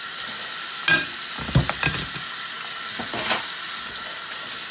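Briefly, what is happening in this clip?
Tap running steadily into a stainless steel sink during hand dishwashing, with about a dozen sharp clinks and knocks of dishes against the sink and each other.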